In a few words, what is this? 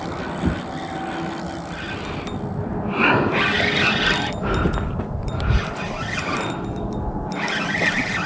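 fishing reel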